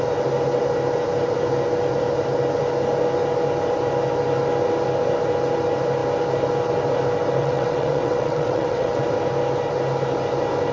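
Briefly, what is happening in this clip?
ИИ5018-М friction test machine running with its oil supply cut off: a cast-iron roller turning against a chrome-plated compression-ring pad, heard as a steady mechanical whir with a steady whine. The unlubricated friction pair is heating up on its way to scuffing.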